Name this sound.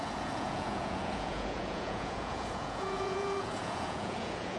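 truck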